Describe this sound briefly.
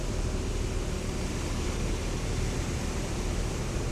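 Microlight aircraft's engine and propeller running steadily in flight, under a heavy, even rush of air noise.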